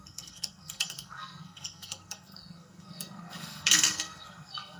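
Screwdriver working screws out of an amplifier's metal heatsink bracket: a run of small metallic clicks and ticks, with a louder scraping clatter about four seconds in.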